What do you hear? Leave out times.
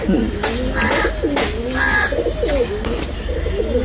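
A flock of domestic Andhra-breed pigeons cooing together, many overlapping coos without a break.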